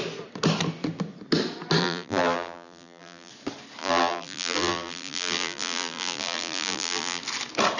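Boil-in-bag rice packets shaken out of a cardboard box into a clear plastic food storage container: plastic bags crinkling, rice rustling inside them, and taps and thunks against the box and container. The handling is loudest in the second half.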